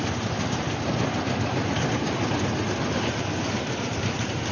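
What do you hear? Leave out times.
Rice harvester running steadily: a loud, even mechanical noise with no clear pitch.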